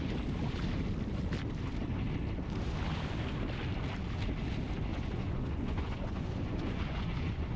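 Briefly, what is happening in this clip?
Fishing boat under way at sea: a steady, loud wash of wind buffeting the microphone over the boat's running and water noise.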